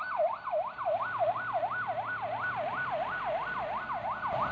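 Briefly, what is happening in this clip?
Police car siren in a fast yelp.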